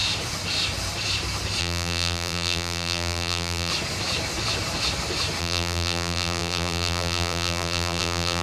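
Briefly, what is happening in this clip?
Steam traction engine running.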